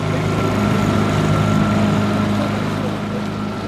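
Small outboard motor on an inflatable dinghy running under way, a steady engine hum over the rush of wind and water. It gets louder just after the start and eases a little near the end.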